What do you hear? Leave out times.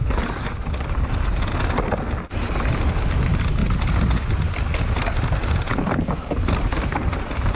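Mountain bike descending a rough dirt trail at speed: tyres running over loose dirt and the bike rattling and knocking over bumps, under a heavy rumble of wind on the microphone.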